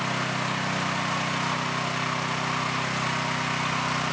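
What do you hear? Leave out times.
The small air-cooled gasoline engine of a Scorpion 900 mini excavator running steadily under load while the backhoe digs.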